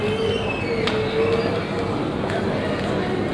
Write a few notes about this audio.
weekend, people gathering at a place in the old town